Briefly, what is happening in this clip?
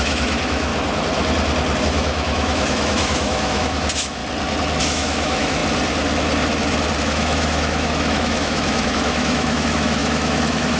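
Diesel locomotives of a CN freight train running close by: a steady low engine drone over the noise of the wheels and cars on the rails.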